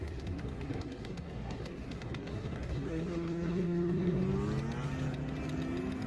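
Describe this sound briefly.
Vintage snowmobiles' two-stroke engines accelerating down a drag strip, their pitch climbing as they rev.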